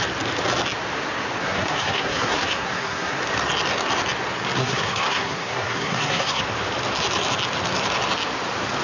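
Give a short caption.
HO scale model train rolling past: a steady rolling rumble and motor whir from the diesel locomotives, with many small clicks as the metal wheels of the cars pass over the rail joints.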